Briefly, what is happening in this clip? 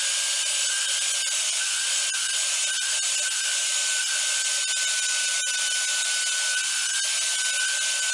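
A magnetic-base drill press boring through a stack of tacked-together steel flat bar.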